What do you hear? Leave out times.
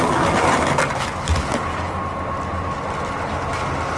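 A skateboard slam on concrete: a few sharp knocks.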